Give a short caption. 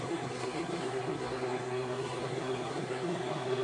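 Steady hum of a portable electric hob with its fan running while it heats a pan.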